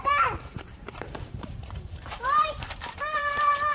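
A high-pitched voice calls out in short wordless exclamations, then holds one long steady call near the end.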